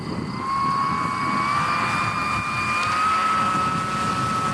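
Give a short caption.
Propeller motor of a radio-controlled seaplane whining as it taxis on the water, its pitch stepping up and sliding down with the throttle.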